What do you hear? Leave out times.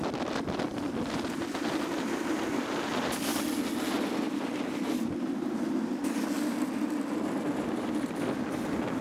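Wind rushing over the microphone and road noise from moving at downhill speed on asphalt.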